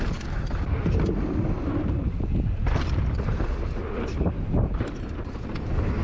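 Downhill mountain bike running fast over rough trail: a steady rumble of tyres and rattling bike, with wind buffeting the camera microphone. A few sharp knocks come through as the bike hits the ground, the loudest about two and a half seconds in.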